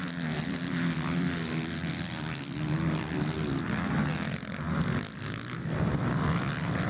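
Several MX1 motocross bikes racing, their engines revving up and down as they work through the corners and whoops, with a brief drop in loudness about five and a half seconds in.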